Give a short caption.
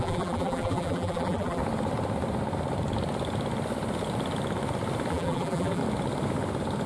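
Engines of several outrigger fishing boats running at speed as they motor toward shore, blending into one continuous drone.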